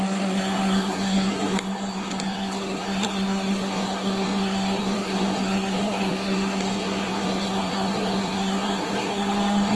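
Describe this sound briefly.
Cabin noise of a Bombardier CRJ-200 regional jet taxiing: a steady hum from its engines and air conditioning.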